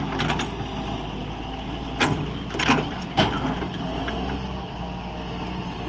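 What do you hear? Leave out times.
Doosan DX140 excavator's diesel engine running steadily under hydraulic load.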